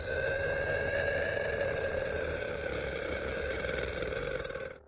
monster roar
roaring of a creature, sounds so angry.
creature, monster, roar, giant